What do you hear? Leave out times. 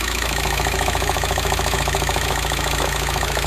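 Volkswagen 1.9 TDI (AVF) four-cylinder turbodiesel running with a diesel clatter.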